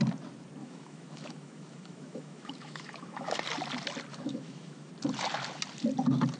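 Two short bursts of splashing at the water's surface beside a fishing boat as a hooked fish thrashes near the net, with knocks against the boat's deck, a cluster of them near the end being the loudest.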